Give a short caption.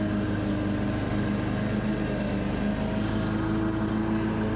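Commercial lawn mower's engine running steadily while it mows grass.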